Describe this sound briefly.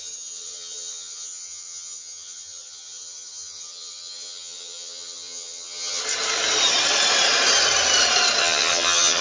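Electric chop saw switched on, its motor whining up to speed and running free.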